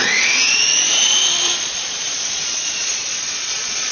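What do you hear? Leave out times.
DeWalt compound miter saw switched on after a click, its motor whining up to full speed.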